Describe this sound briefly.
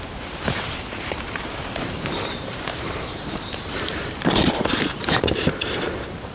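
Campfire of split wood crackling, with scattered sharp pops.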